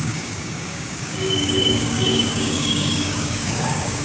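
Truck engine running close by amid road traffic noise, growing louder about a second in.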